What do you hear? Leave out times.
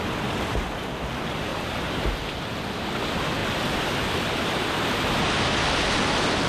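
Whitewater rapids rushing in a steady wash of water noise.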